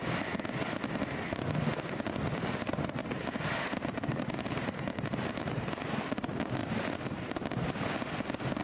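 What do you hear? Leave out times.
Aerial fireworks shells bursting.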